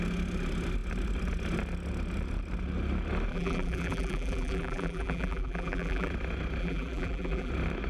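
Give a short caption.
Briggs & Stratton LO206 kart engine, a single-cylinder four-stroke, running hard at racing speed, heard from on board the kart. Its pitch rises and falls as the kart speeds up and slows through the corners.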